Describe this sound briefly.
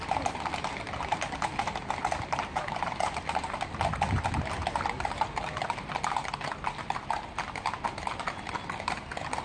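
Hooves of carriage horses clip-clopping on an asphalt street, many overlapping hoofbeats as a line of horse-drawn carriages passes.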